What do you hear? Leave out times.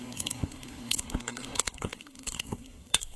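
Close-miked chewing and crunching of food.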